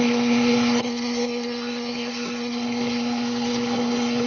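Bandsaw motor running with a steady hum while a short slot is cut into a small carved wooden lure tail; about a second in, a faint high whine joins for under two seconds.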